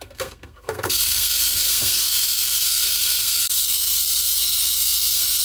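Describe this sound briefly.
A few metallic clacks from a Fissler stainless-steel pressure cooker lid being handled.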